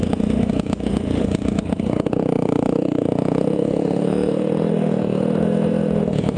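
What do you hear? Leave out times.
Dirt bike engine running hard along a sandy trail, heard from on board, its note rising and falling as the throttle is worked.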